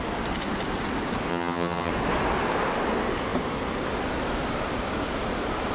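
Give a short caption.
Steady roar of a large waterfall's rushing water.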